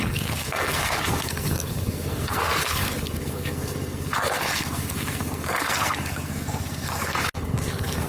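Shallow muddy paddy water sloshing and squelching as hands dig into the mud, in several short splashes about a second and a half apart.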